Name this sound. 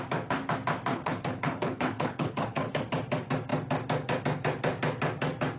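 hammer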